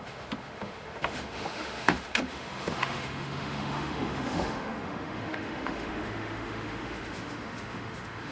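A series of sharp hoof taps from a goat kid on the wooden roof of a doghouse, then from about three seconds in a steady low engine hum, as of a motor vehicle running.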